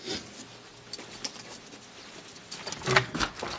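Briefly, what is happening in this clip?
Irregular clicks and light rattling.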